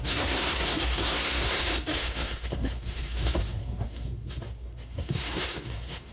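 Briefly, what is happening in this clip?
Thin plastic bag crinkling and rustling as hands dig into it and scoop out loose fireweed petals, with small crackles throughout.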